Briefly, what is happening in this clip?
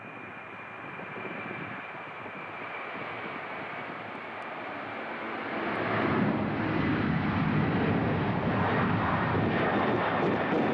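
Boeing 757 jet engines at takeoff power as the airliner climbs out, a faint whine in the noise falling slowly in pitch.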